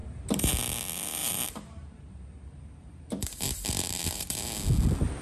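Two short MIG tack welds on a steel bumper, each a crackling hiss about a second long, with a quiet pause between them.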